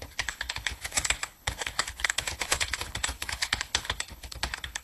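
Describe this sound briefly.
Fast typing on a computer keyboard: a quick, dense run of key clicks, broken by a few short pauses.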